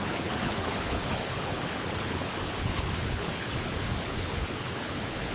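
Steady rushing of a waterfall: an even, unbroken hiss of falling water.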